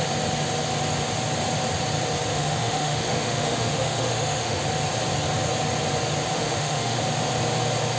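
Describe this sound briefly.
Steady whooshing hum of an electric fan running.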